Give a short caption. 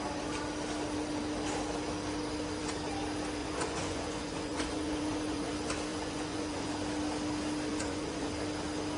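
Packing-line conveyor machinery running: a steady motor hum with one constant pitched tone over broad machine noise, with a few light clicks scattered through.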